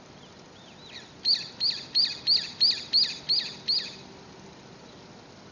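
Brown-eared bulbul calling: a couple of faint notes, then a quick series of eight loud, high, sweeping notes, about three a second, that stops after about two and a half seconds.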